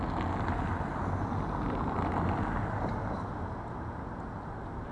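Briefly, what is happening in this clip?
Riding noise of an electric scooter on city streets, picked up by an action camera mounted on it.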